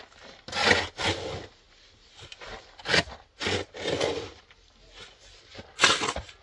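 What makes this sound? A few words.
shovel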